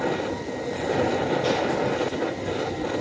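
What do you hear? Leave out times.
Torch flame burning steadily on copper refrigerant tubing during brazing, a continuous rushing hiss.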